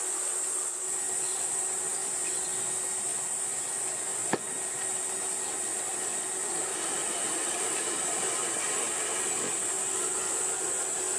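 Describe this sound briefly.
Small electric motor and geartrain of a scale RC rock crawler whining steadily as it crawls over rock, under a steady high hiss.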